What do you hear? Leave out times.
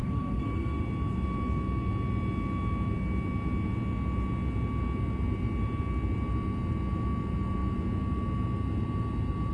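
Inside the cabin of a Boeing 737 MAX 8 in its climb after takeoff: the CFM LEAP-1B jet engines give a steady, loud rumble and rush of air with a steady high whine over it.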